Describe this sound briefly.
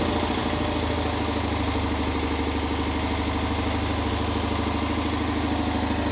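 1959 Citroën 2CV's 425cc air-cooled flat-twin engine on a cold start with the choke pulled.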